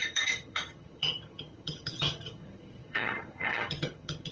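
A metal spoon clinking and scraping against glass bowls as yogurt is spooned out of a small glass bowl into a larger glass bowl. Scattered sharp clinks, with two longer scrapes about three seconds in.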